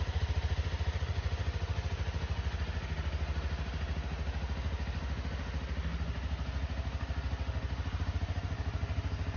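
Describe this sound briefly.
Honda CRF250L's liquid-cooled single-cylinder four-stroke engine idling steadily.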